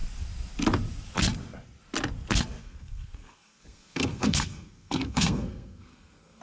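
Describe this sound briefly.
DeWalt pneumatic coil nailer driving nails into wooden trim boards.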